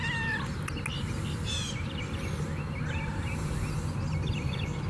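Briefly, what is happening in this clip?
Domestic cat giving a few short, separate meows over a steady low rumble.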